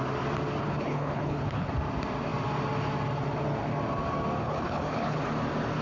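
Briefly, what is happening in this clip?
Speedboat under way: its engines running with a steady low drone, and water and wind rushing past the hull.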